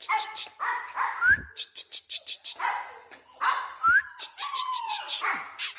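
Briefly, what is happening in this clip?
Small Pomeranian puppies yapping: quick runs of short, high-pitched barks and rising yelps.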